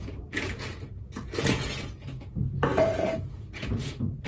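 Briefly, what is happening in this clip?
Chicken wire mesh being handled and rolled on a plastic-covered workbench: irregular rattling and rustling of the thin wire, a few scrapes louder than the rest.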